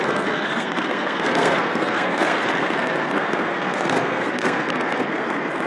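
Many fireworks and firecrackers going off at once across a city, a dense, steady crackle of countless bangs and pops that merge into one another with no gaps.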